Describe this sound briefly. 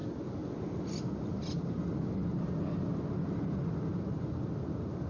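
Steady low rumbling background noise.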